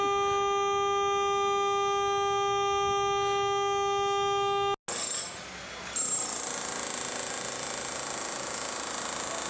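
Car horn held down in one long unbroken blast, a single steady note, pressed by a dog waiting in the car. It cuts off abruptly about four and a half seconds in. A steady hissing noise with a high whine follows.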